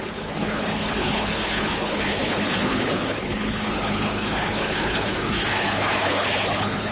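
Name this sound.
engine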